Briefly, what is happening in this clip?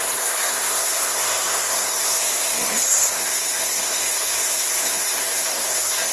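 Desktop CNC router's spindle running at high speed while a 1/8" bit mills through 2 mm aluminium sheet. It makes a steady hissing whine of machining.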